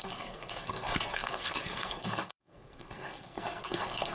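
Wire whisk stirring wet whole-wheat flour batter in a steel bowl: irregular light clicks and scrapes of the wires against the bowl, with one sharp clink a little under a second in. The sound drops out for a moment just past the middle.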